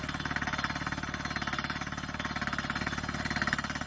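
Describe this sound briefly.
Hengwang DTH drilling rig drilling into rock: the down-the-hole hammer's steady rapid hammering, with compressed air blowing the rock dust out of the hole, over a steady low drone.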